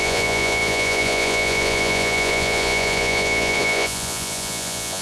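Crawler crane's engine running steadily, with a constant high whine over a low rumble. About three-quarters of the way through it cuts off abruptly, and a quieter steady hiss is left.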